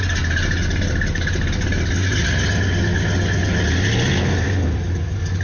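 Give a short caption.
1967 Dodge Coronet R/T's 440 cubic-inch V8 running through its exhaust, mostly idling steadily.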